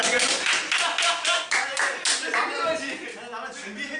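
A few people clapping their hands, about four claps a second for the first two seconds or so, then fading out under laughing voices.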